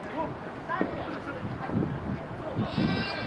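Players' voices calling and shouting on a futsal pitch during play, with a loud, high-pitched shout near the end.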